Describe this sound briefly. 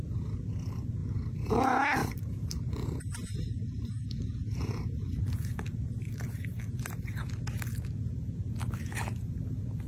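Domestic cat purring steadily and close up.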